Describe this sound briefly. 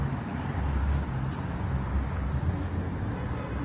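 Street traffic: car engines running and passing, a steady mix of engine hum and road noise.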